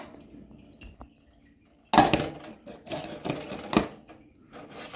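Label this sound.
saucepan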